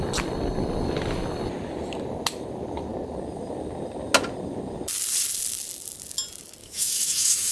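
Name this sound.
frying food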